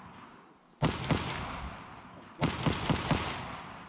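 Rifle shots from an AR-15-style rifle, seven in all: a quick pair about a second in, four in rapid succession a little later, and one more near the end. Each crack is followed by a fading echo.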